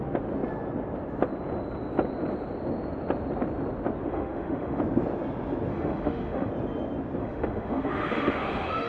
NEW YEAR Fireworks 1800-078 Lisboa, Portugal - 2021 NEW YEAR Fireworks
New year 2021 fireworks. Recorded with a SD mixpre and a AT BP4025 (XY stereo).